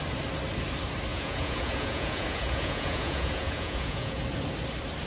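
Severe thunderstorm: strong wind and heavy rain making a loud, steady rushing noise, with a faint steady tone underneath.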